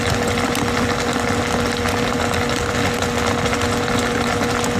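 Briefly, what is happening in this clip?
Steady low background noise with a constant two-note hum and scattered faint clicks.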